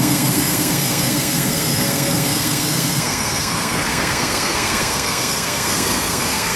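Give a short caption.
Jet engines of F/A-18-family carrier jets (General Electric F414 turbofans) running at low, taxiing power on a flight deck.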